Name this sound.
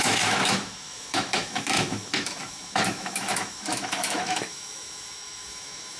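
VCR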